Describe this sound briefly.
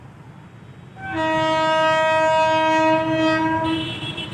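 Horn of an approaching WAP 7 electric locomotive.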